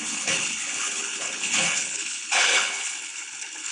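Water with avaram flowers boiling in a stainless steel saucepan, bubbling steadily as the flower tea brews. A brief, loud burst of noise comes about two and a half seconds in.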